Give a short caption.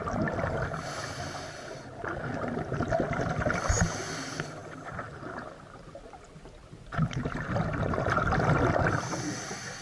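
A scuba diver breathing through a demand regulator underwater, heard from the diver's own camera. Short hissing inhales alternate with longer bubbling exhales, about seven breaths.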